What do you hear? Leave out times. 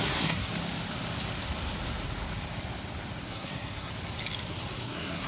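Cars driving slowly through shallow muddy floodwater over a road.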